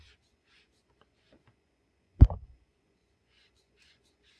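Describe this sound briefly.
Acebeam K70 flashlight body being screwed back together.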